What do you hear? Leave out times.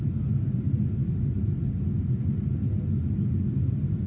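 Steady low rumble of a Boeing 787-9's cabin noise, engines and rushing air heard from a window seat over the wing, as the airliner descends through cloud.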